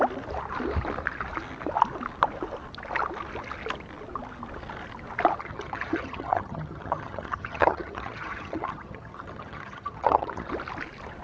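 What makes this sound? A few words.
kayak paddle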